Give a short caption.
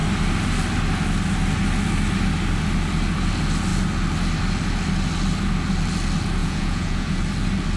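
Heavy diesel engines of Liugong single-drum road rollers running steadily at working speed, a constant low engine drone with a deep hum underneath.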